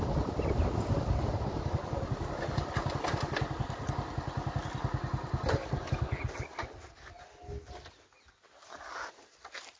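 Motorcycle engine running at low road speed with a low, even pulsing, then fading out about six and a half seconds in as the ride comes to a stop.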